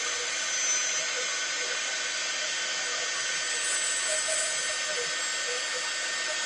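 Embossing heat gun running steadily: a constant blowing hiss with a faint steady whine. It is blowing hot air onto stamped lettering to melt the embossing powder.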